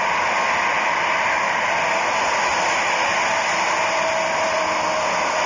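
Airbus A380's four jet engines running as it comes in to land: a steady rushing jet noise with a faint whine.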